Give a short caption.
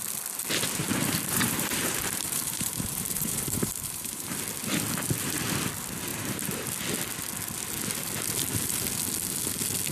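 Small wood campfire crackling and popping as the freshly lit kindling and split wood catch, with many quick irregular snaps over a light hiss.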